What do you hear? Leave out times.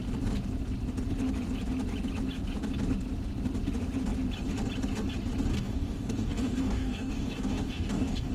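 A VzBoT 3D printer running a print: a steady mechanical hum from its motors and fans, with brief high whines a few times as the toolhead moves.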